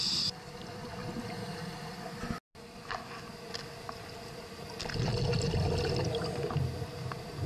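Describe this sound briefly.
Scuba breathing heard underwater through the camera housing.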